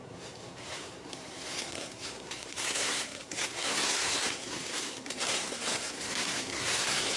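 Dry fallen leaves rustling and crunching as a person steps and crouches in the leaf litter, handling things on the ground, in irregular crackling bursts. Faint at first, growing louder about three seconds in.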